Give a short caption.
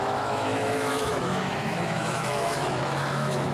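Pro Late Model stock cars racing, several V8 engines running at once, their pitch rising and falling over and over as they accelerate and lift.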